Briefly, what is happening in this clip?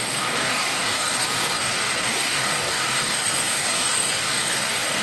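Turbofan jet engines of Air Force One, a Boeing VC-25A (747), running on the ground: a steady, even rush of noise with a high, thin turbine whine over it.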